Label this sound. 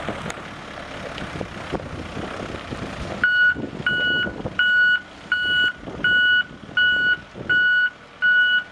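backup alarm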